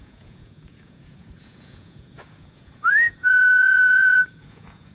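A person whistling about three seconds in: a short upward-sliding note, then one long steady note, whistled as a lure for an answering call. Crickets trill steadily in the background.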